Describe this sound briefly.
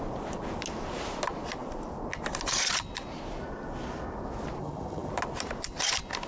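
Footsteps crunching in dry fallen leaves.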